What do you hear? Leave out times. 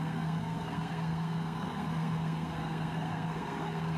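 Claas Lexion 750 combine harvester running under load while cutting winter barley: a steady engine and threshing drone with a constant low hum.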